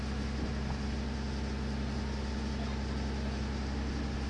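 Boat engine running steadily, a low even drone heard from on board, with a steady hiss over it.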